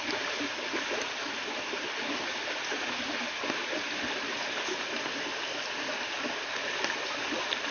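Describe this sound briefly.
A river flowing steadily, an even rushing of water with a few faint clicks.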